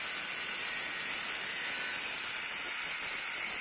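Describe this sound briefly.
Electric angle grinder grinding metal: a loud, steady grinding hiss with a high whine.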